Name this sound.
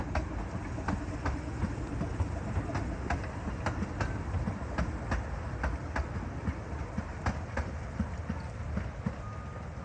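train carriages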